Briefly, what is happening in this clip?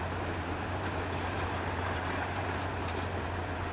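Dolomite quarry crushing and screening plant running: a steady, unbroken machinery drone with a deep hum underneath.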